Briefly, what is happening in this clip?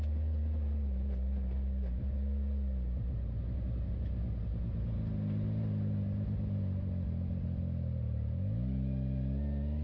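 Side-by-side UTV engine running under the rider, its revs rising and falling in several throttle surges with steadier running between them.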